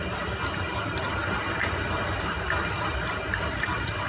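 Wooden spoon stirring béchamel sauce in a saucepan, with light clicks of the spoon against the pan about once a second over a faint steady hiss.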